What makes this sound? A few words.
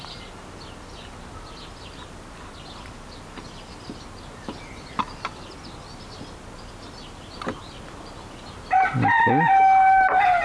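rooster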